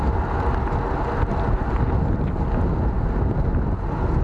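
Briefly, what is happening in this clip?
Steady wind rumble on the microphone of a handlebar camera on a moving bicycle, over the hiss of tyres on a wet road and the running of nearby traffic.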